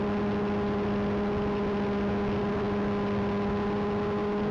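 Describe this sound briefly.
Glow-fuel engine of a Thunder Tiger Raptor RC helicopter running steadily in flight, heard very loud and close from a camera mounted on the helicopter.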